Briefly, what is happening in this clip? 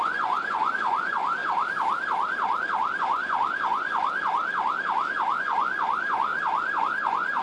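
An emergency vehicle's siren in a fast, even up-and-down yelp.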